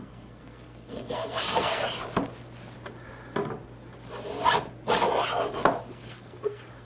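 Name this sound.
hand plane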